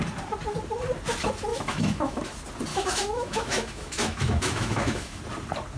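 Brown hens clucking softly in a run of low, wavering calls through the first half, with a few sharp taps, the loudest a little past halfway.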